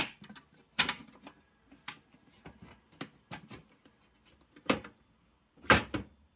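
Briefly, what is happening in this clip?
Hard plastic clicking, knocking and scraping as the front panel of a Winix Bbosong 17L dehumidifier is opened, the water tank's handle is flipped up and the tank is slid out. The sounds come in uneven single knocks and short clattering runs.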